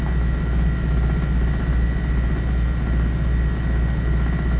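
Steady low background hum and drone, unchanging throughout, with a few faint steady higher tones above it.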